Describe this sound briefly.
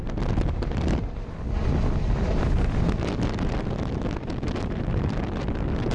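Steady roar of a Boeing 737-900's CFM56-7B turbofans climbing away at go-around thrust, with wind buffeting the microphone.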